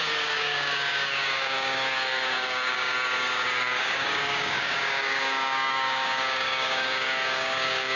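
Handheld angle grinder with an abrasive cutting disc running and cutting into an iron plate. It gives a steady motor whine over a grinding hiss, with the pitch shifting now and then as the disc loads in the cut.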